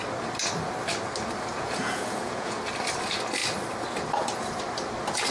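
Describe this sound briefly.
Irregular clicks and knocks of spark plug wire boots being pulled off and pushed onto the terminals of a distributor cap.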